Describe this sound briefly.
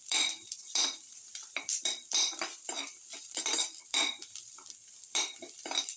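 A metal utensil scraping and clinking against a steel pan in quick, irregular strokes as sliced onions and garlic cloves are stirred in hot oil, over a steady sizzle of frying.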